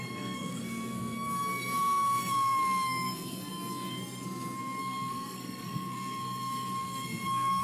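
Electric ducted fan of an E-flite UMX Habu 180 DF ultra-micro RC jet whining steadily in flight. Its pitch wavers slightly and it swells louder about two seconds in.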